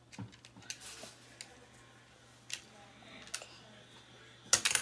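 Small plastic toy pieces clicking and tapping as they are handled and fitted together: scattered light clicks, then a louder quick cluster of clicks near the end.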